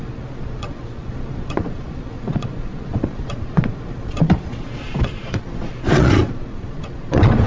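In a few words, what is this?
clock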